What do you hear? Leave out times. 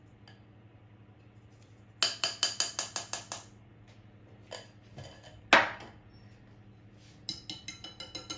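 Small metal mesh sieve of flour knocked against a glass mixing bowl to shake the flour through.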